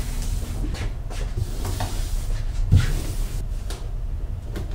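Clear plastic template sheeting rustling and blue masking tape being pulled and pressed down onto the boat deck by hand: irregular short scratchy rustles, with a soft thump about three seconds in.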